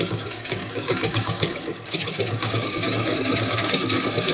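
Electric sewing machine running steadily, stitching a decorative stitch: a fast clatter of needle strokes over a low motor hum, with a steady higher whine joining about halfway through.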